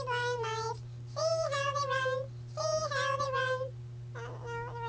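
Human voice sped up to a squeaky chipmunk pitch, in four short high phrases of about a second each with gliding pitch, over a steady low hum.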